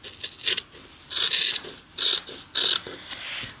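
Cloth being handled and rubbed, as denim jeans are smoothed and set on folded cotton fabric: four or five short swishes with quiet gaps between them.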